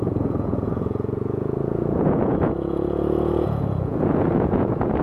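Motorcycle engine running under way, its note climbing and then dropping about three and a half seconds in. After the drop, wind noise on the microphone takes over from the engine note.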